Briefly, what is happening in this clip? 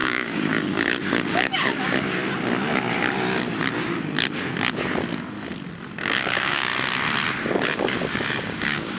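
Racing ATV (quad) engines revving and running hard on a motocross track.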